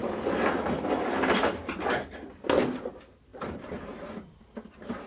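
Rummaging through a drawer of tools for pliers: metal tools clattering and sliding for about two seconds, then a few separate knocks and clicks.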